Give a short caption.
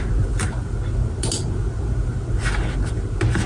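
A few quiet, irregularly spaced clicks from a MacBook Pro's trackpad and keys, over a low steady room hum.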